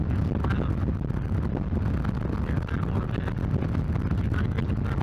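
Steady low rumble of a car driving at highway speed, heard from inside the cabin, with wind buffeting the microphone.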